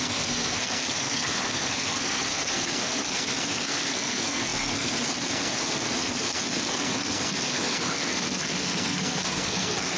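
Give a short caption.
Heavy rain pouring steadily onto wet concrete and corrugated metal sheeting.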